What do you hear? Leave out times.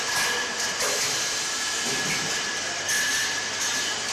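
Automatic shrink-wrapping machine and bottle conveyors on a milk-packing line running: a loud, steady mechanical noise with strong hiss and a steady high whine, swelling briefly a couple of times.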